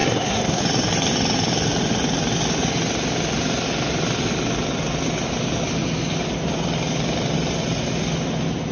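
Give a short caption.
A jackhammer breaking up platform concrete, running continuously as a fast, even rattle of impacts.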